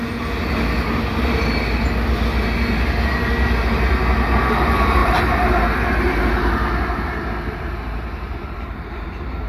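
Loaded freight train of potash hopper cars rolling past, ending with the rear distributed-power pusher, a CN GE ES44AC diesel locomotive, going by close. There is a steady rumble of wheels on rail and engine that is loudest about halfway through, then fades as the train pulls away.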